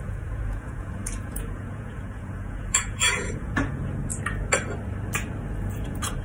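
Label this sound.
fork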